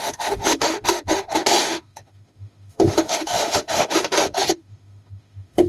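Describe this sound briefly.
A pointed metal tool twisted into the side of a corrugated cardboard box to bore small holes, giving rough scraping bursts.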